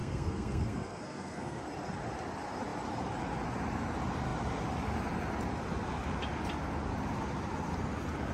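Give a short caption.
City street traffic.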